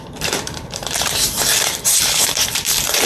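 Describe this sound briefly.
Foil wrappers of Yu-Gi-Oh! trading card mega packs crinkling and tearing as they are handled and opened by hand. Irregular crackles.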